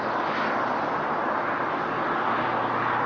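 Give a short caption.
Distant city road traffic.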